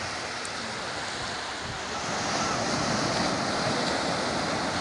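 Sea surf breaking on a sandy beach: a steady wash of waves that swells louder about two seconds in.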